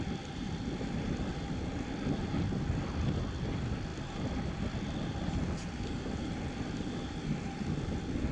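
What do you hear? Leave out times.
Steady rush of wind on the microphone with rumbling road noise from a road bike riding along.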